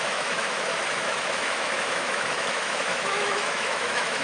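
Shallow creek water running and rippling over a rock ledge, a steady rushing hiss.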